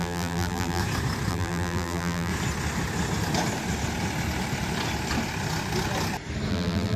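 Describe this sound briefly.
Diesel excavator engines running.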